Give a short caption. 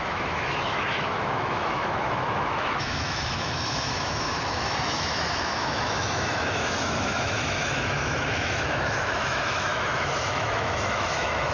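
Dassault Falcon 20 business jet's twin turbofans run at high power for take-off: loud, steady jet noise.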